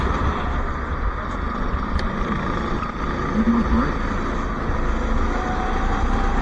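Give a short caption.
Go-kart engine heard from onboard at race pace, its pitch repeatedly rising and falling as it accelerates and lifts through the corners, with the engines of the karts just ahead mixed in and wind rush on the microphone.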